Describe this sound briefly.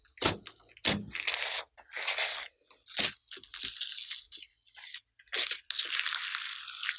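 Glossy slime being kneaded, pressed and stretched by hand, giving sticky, wet clicks and crackling pops.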